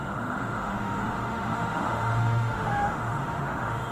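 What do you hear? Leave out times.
Road traffic: cars passing on a busy street, a steady rush of engine and tyre noise, with a couple of short car-horn toots.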